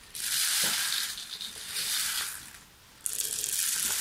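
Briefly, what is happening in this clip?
Small polystyrene foam beads pouring from a tin can onto the top of a portable speaker and spilling off it, a dry rustling hiss in three pours.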